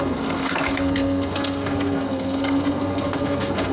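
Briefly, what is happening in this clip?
An MB S18 screening bucket's rotating drum sifts damp soil on an excavator, with a constant dense clatter of soil and stones tumbling inside it. Under it the excavator's engine and hydraulics hum steadily.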